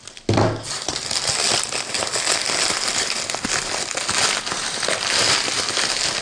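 Crinkling plastic from a slit-open poly mailer bag and its wrapping as a box is worked out of it by hand, with one dull knock near the start.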